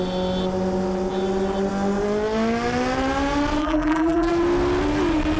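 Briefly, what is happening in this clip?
Kawasaki Z800 motorcycle's inline-four engine pulling hard in third gear.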